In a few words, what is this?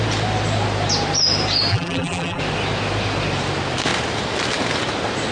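bulbul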